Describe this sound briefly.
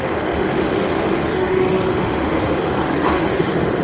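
Boeing 777 freighter's jet engines running with a steady rumble and a thin high whine.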